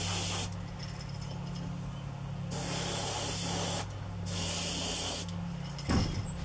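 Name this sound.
airbrush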